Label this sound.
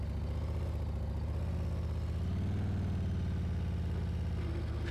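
motorcycle engine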